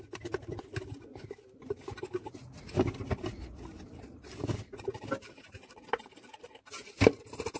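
Irregular small scrapes, rubs and clicks of hands handling the metal base of a blender jar, with one sharper click near the end.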